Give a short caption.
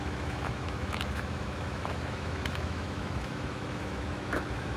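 Steady low mechanical hum with a low rumble and a few faint ticks.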